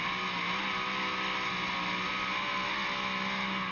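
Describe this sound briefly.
Dirt late model race car's V8 engine running hard at racing speed, filling the sound on the car.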